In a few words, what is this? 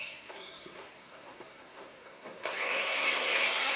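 hand mixer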